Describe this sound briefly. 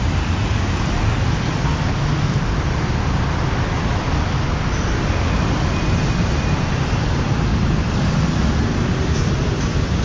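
Busy city road traffic.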